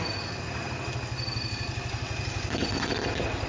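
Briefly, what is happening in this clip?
A 110-shot 'Peacock' fireworks cake firing.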